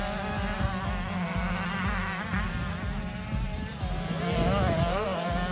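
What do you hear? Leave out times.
Several 85cc two-stroke motocross bikes revving and accelerating, their engine notes wavering up and down in pitch as the riders work the throttle and shift.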